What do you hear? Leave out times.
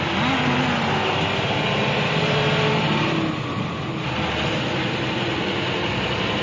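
A coach bus's engine and road noise, heard from inside the driver's cabin while it drives.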